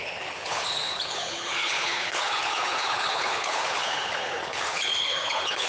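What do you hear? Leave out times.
Badminton rackets striking a shuttlecock in a rally, a string of sharp cracks at irregular intervals, with players' footwork on the court, in a large echoing hall.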